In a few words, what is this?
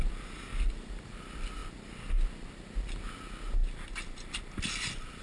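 footsteps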